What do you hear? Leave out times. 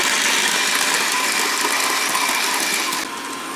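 Small HO-scale model train locomotive from a Bachmann Thoroughbred set running on its track: a steady whine and rough running from its motor and drivetrain, the sign of a cheap motor and drivetrain.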